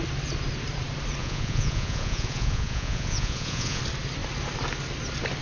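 Outdoor background: a low steady rumble with a scattering of faint, short, high chirps that slide down in pitch, several seconds apart.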